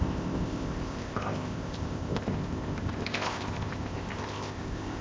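Steady rush of wind on the microphone over a choppy sea, with waves and foaming white water churning around the kayak.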